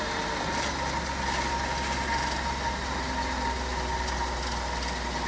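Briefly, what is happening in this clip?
LPG forklift engine running steadily under a lift load.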